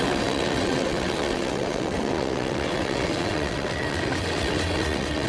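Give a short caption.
Freight cars of a Norfolk Southern mixed freight train passing close by at speed: a steady, loud rumble and clatter of steel wheels on the rails.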